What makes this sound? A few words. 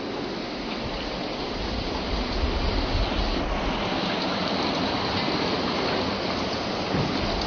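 water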